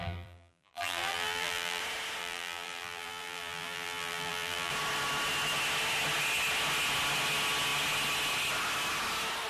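DeWalt DWM120K deep-cut portable bandsaw starting about half a second in and cutting through steel angle iron, a steady motor whine with the rasp of the blade in the metal. Near the end it is switched off and winds down to silence.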